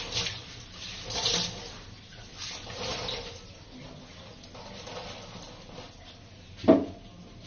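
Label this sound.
sink tap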